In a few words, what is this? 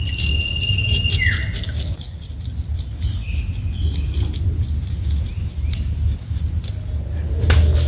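bird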